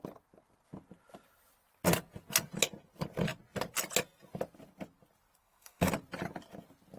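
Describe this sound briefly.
Handling noise from work on a vehicle's fuel pump unit in the tank access hatch: irregular clicks, clinks and short rattles of metal and plastic parts and pliers, with a few sharper clacks.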